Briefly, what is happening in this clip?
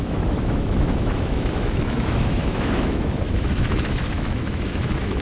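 Wind buffeting the helmet-mounted camera's microphone during a parachute canopy descent.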